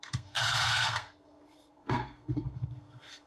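A cordless power driver runs in one short burst of under a second, driving a screw on a garbage disposal's housing. A sharp click and light metallic rattling of small parts follow.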